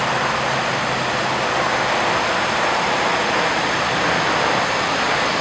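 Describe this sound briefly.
Rain-swollen creek water rushing and churning down a concrete channel, a steady loud rush.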